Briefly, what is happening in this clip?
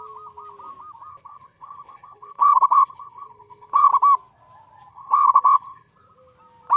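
Zebra dove (perkutut) singing.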